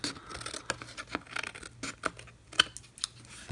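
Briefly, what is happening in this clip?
Paper snips cutting along the edge of a cardstock panel: a quick run of short, crisp snips with some paper rustle.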